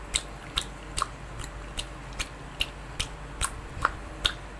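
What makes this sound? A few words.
clicking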